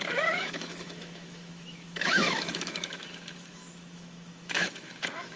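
Redcat Landslide XTE electric RC monster truck's motor whining in short throttle bursts: one about half a second in, a louder one near the middle whose pitch falls as the truck slows, and a few quick blips near the end.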